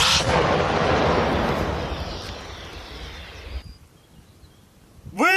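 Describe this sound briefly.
RPG-7 rocket-propelled grenade launcher fired.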